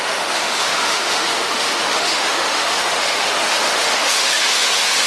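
Hoosier Hurricane's wooden roller coaster train rolling along the track through the station, a loud, steady rolling noise on the wheels and track.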